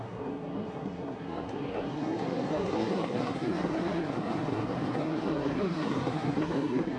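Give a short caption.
Narrow-gauge diesel railcar running close by.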